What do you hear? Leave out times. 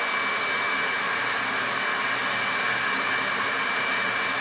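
Handheld hair dryer running steadily.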